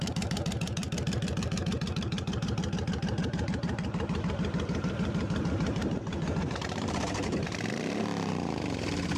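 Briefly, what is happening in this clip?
2005 Honda VTX1300C's liquid-cooled 1300 cc V-twin idling steadily through an aftermarket exhaust.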